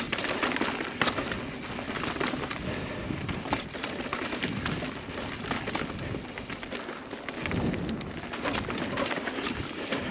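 Transition Spire full-suspension mountain bike riding down a dirt trail, heard from a helmet-mounted camera: tyres rumbling and crunching over the ground, with a constant irregular clatter of knocks and rattles from the bike.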